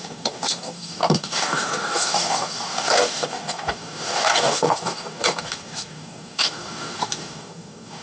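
Hard plastic drone and its foam-lined hard-shell case being handled: irregular clicks, knocks and rustling as the quadcopter is lifted out, dying down near the end.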